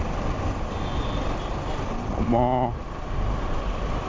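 Steady engine and road noise from a motorcycle being ridden at about 40 km/h in traffic, with wind rumble on the microphone. A man's voice chants a short 'mau mau' about two and a half seconds in.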